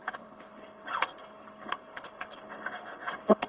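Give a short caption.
A knife cutting limes on a plastic chopping board.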